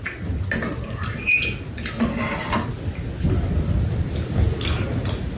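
Metal spoons and chopsticks clinking and scraping against bowls during a meal, with soft eating noises in between. The sharpest clink, with a brief ring, comes about one and a half seconds in.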